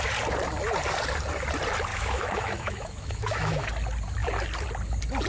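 Shallow water sloshing and splashing around the legs of someone wading, with many small irregular splashes and clicks and a low rumble underneath.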